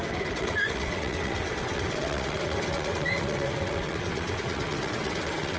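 Alexandrine parakeet giving two short, high-pitched squeaks, about a second in and again a little after three seconds, over a steady background hum.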